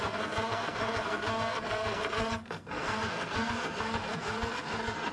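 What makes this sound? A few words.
engine cranking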